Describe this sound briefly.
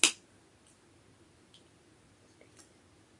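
Small plastic LEGO bricks clicking as pieces are pressed together.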